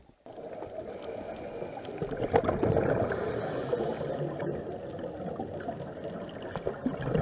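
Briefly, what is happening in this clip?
Scuba diver's regulator breathing heard underwater.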